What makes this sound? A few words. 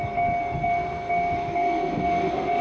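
crossing bell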